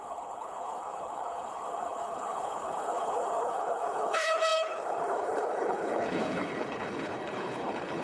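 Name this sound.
freight train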